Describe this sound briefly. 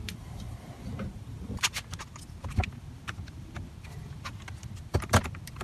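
Scattered small clicks and knocks of wooden stool rungs being fitted into their legs and a bar clamp being set and tightened across them.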